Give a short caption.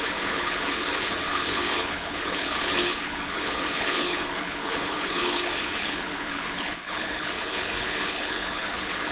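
Wood lathe spinning a mastic-wood goblet blank while a turning tool cuts the outside.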